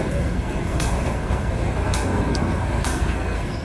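Sepak takraw ball struck by players' feet and bodies in a rally: sharp knocks about once a second over a steady low rumble.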